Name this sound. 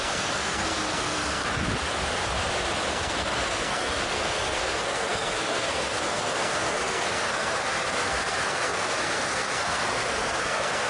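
stream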